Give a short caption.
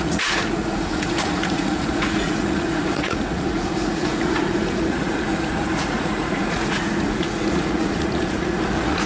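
Working sounds at a market fried-chicken stall: a steady low hum with scattered clinks and knocks.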